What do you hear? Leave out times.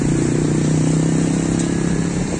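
Road traffic heard from a moving motorcycle: steady engine and road noise.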